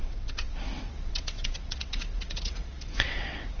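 Computer keyboard being typed on: a couple of faint keystrokes, then a quick run of about a dozen more as a word is typed out.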